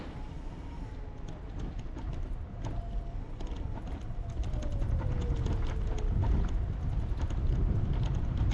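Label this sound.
wind noise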